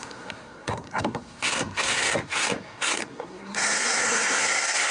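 Cordless drill driving screws to fasten a plywood sheet to the wooden framing: several short bursts, then a longer steady run starting about two thirds of the way in.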